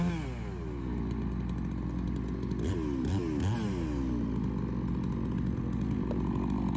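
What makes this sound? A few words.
chainsaw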